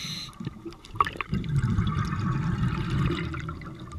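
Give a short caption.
Scuba diver breathing through a regulator underwater: a short hiss on each inhale.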